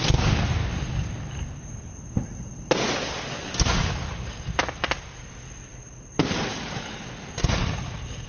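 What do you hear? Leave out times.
Aerial fireworks shells bursting.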